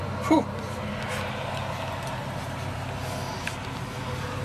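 A steady low mechanical hum, with one short, loud squeak about half a second in.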